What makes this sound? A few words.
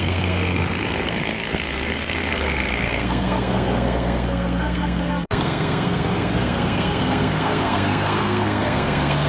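truck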